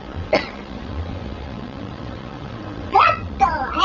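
A girl's short, loud wordless vocal exclamations in quick succession near the end, with pitch falling. A single faint click about half a second in.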